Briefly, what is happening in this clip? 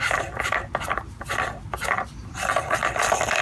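Plastic nut of a reverse-threaded tank bulkhead fitting spun along its threads by hand: a run of quick scraping clicks.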